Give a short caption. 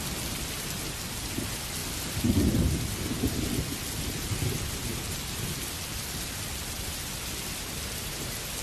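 Steady rain with several low rolls of thunder.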